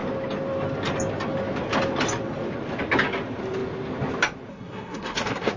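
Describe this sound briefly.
Heritage electric tram running along street track, heard from the driver's platform.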